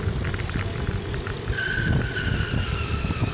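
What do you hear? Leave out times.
Wind rushing over a bicycle-mounted camera's microphone with road and tyre noise while riding at speed in a group of road bikes.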